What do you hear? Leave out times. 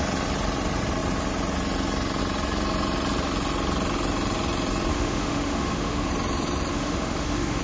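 Surf washing onto the beach.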